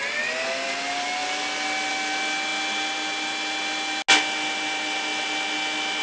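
Electric stand mixer running at high speed, its wire whisk beating creamed butter, sugar and eggs for cake batter. The motor whine rises as it spins up at the start, holds steady, cuts out with a sharp click about four seconds in, and starts to fall near the end.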